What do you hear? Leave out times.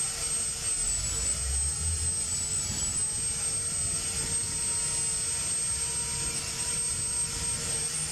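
Handheld electric angle grinder running at speed with a high whine, cleaning hardened old gasket off the underside of an engine block.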